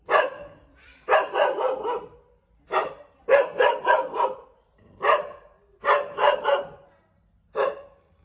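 Thai Bangkaew dog barking over and over, the barks coming in quick runs of one to four with short gaps between.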